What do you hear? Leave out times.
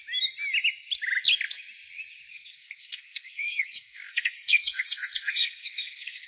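Small birds chirping and twittering in a continuous run of short high calls, with several fast trills in between.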